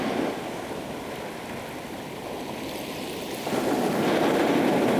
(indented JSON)
{
  "title": "Kijkduin, Nederlands - The sea",
  "date": "2019-03-30 10:10:00",
  "description": "Kijkduin, the sea at Zuiderstrand",
  "latitude": "52.07",
  "longitude": "4.22",
  "timezone": "Europe/Amsterdam"
}